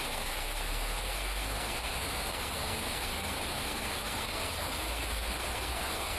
Yuanshan Park, 員山鄉 - The sound of water
in the Park, The sound of water
Sony PCM D50+ Soundman OKM II
Yilan County, Taiwan, 22 July 2014